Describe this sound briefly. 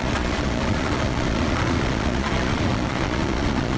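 Automatic pallet stretch wrapper running as its turntable turns the pallet.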